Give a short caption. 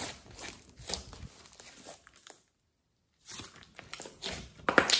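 Hands squishing, stretching and kneading thick glossy slime mixed with clay, giving irregular wet crackles, squelches and pops of trapped air. The sound stops briefly a few times.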